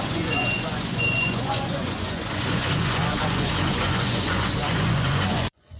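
Vehicle reversing alarm beeping about three times every two seconds, stopping about a second in. Under it are a running engine and street noise with voices. The sound cuts off abruptly just before the end.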